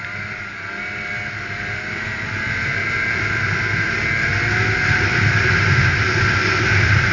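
Polaris snowmobile engine running at speed, its whine and rumble growing steadily louder.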